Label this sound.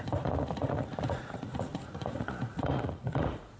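screw fastening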